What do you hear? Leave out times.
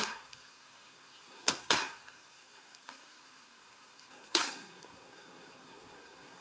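Boxing gloves striking focus mitts: sharp slaps, mostly in quick pairs like one-two combinations.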